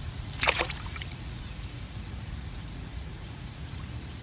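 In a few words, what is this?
water splash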